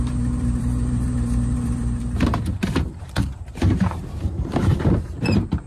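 2012 Carrier air-conditioning condenser running with a steady hum, its compressor and fan on. The hum stops about two and a half seconds in, and a string of irregular knocks and rustles follows.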